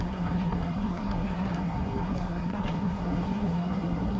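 Small boat's motor running steadily at low speed, an even hum that holds one pitch, over a low rumble of water and hull.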